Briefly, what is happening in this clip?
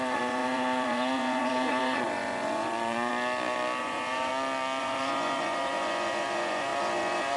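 Single-cylinder two-stroke chainsaw engine (GL5200M, 52 cc) driving the propeller of a large radio-controlled model plane in flight.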